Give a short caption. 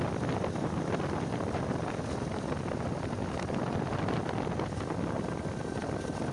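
Steady wind and road noise from a ride in an open vehicle, with wind rushing over the microphone.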